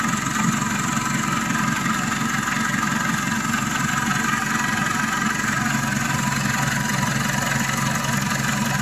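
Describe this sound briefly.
Dodge S56 minibus diesel engine idling after its first start following a rebuild and a fuel-pump overhaul.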